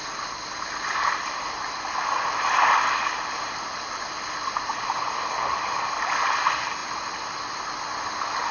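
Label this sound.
sea waves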